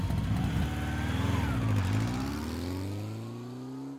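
Motorcycle engine revving. After a stretch of rough, busy engine noise the pitch climbs steadily for about two seconds, drops sharply about three and a half seconds in, then settles into a steady tone that fades.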